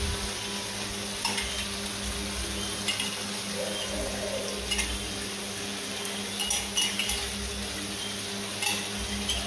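Chopped tomatoes and onions sizzling in a frying pan while tomato sauce is spooned in, with a spoon clinking and scraping against the cup several times.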